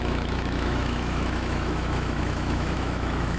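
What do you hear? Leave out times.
Commercial lawn mower engine running steadily, loud and close, as the mower is driven up into an enclosed trailer.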